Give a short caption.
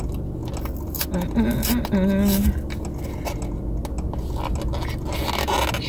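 A small cardboard blind box and its plastic wrapping being handled and torn open: a run of crinkling, crackling and scraping over a steady low hum.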